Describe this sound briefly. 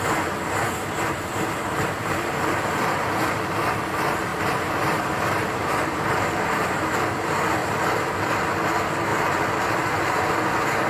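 BRS-12A multi-fuel camping stove burner running as it comes up to temperature after priming, the fuel now vaporising into a blue flame.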